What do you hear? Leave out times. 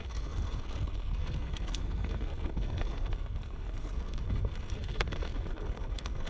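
Mountain bike ridden over rough, stony trail: continuous crunching and rattling of tyres and bike over loose stones, with heavy wind rumble on the microphone.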